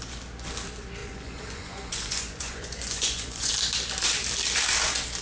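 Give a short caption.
Foil baseball-card pack wrappers crinkling and tearing open, with cards clicking as they are flipped and stacked.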